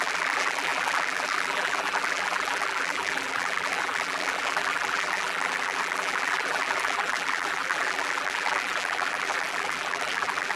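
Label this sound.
applause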